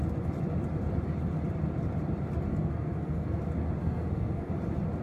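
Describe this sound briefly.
Steady roar of an Airbus A321's jet engines and rushing air, heard inside the cabin at a window seat over the wing.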